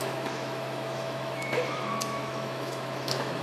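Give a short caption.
A steady low hum with a fainter higher tone, like an appliance or air conditioner running. Over it come about a dozen light, irregular clicks and taps as gloved hands handle a cloth and a roll of masking tape on a cast stone tabletop.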